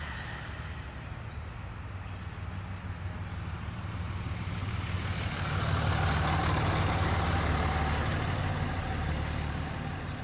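A road vehicle going by: a low engine-and-tyre rumble that swells to its loudest about six seconds in and then fades away.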